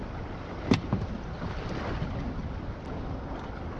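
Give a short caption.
Steady wind and sea noise on a small fishing boat at sea, with wind buffeting the microphone.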